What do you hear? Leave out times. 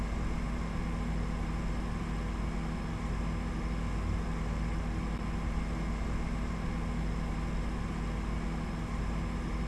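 Steady low droning hum with a faint hiss over it.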